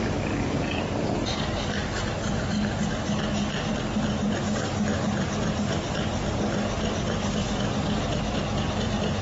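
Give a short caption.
Mother cat purring steadily, with quick rasping open-mouthed breaths, while in labour between kittens.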